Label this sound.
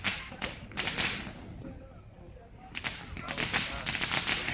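firework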